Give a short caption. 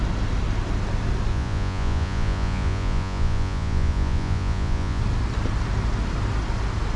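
Road traffic at a city intersection: a steady rumble of car engines and tyres.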